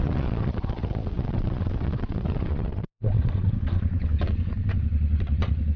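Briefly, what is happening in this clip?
Royal Enfield Himalayan 411's single-cylinder engine under way at road speed, mostly buried in wind and road noise.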